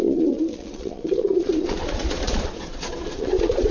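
Racing pigeons cooing in the breeding loft during pairing season, with three spells of low, rolling coos: near the start, in the middle and near the end.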